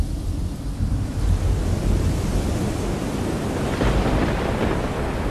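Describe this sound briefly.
Stormy sea ambience of waves and wind.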